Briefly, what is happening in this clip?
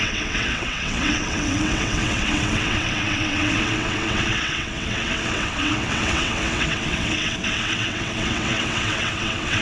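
Jet ski engine running at speed, a steady drone whose pitch dips briefly several times as the throttle eases, under a constant rush of wind and water.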